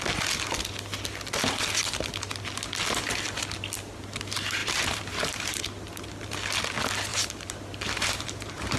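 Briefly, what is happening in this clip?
Clear plastic stencil sleeves crinkling and rustling as a stack of 12x12 stencils is leafed through by hand, in irregular handfuls of rustles.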